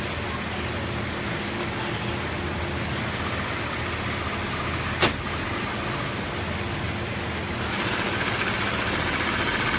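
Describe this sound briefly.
Keestar LoopSEW65 automatic loop attaching sewing machine running at speed, stitching webbing onto woven polypropylene bag fabric. It stops and starts several times, leaving a lower steady machine hum between runs.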